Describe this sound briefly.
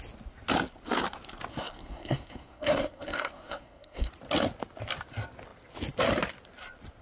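Shovel and pick digging into dry, stony soil.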